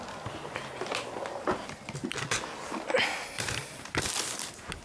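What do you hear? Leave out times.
Miele S6 canister vacuum cleaner running steadily with scattered ticks.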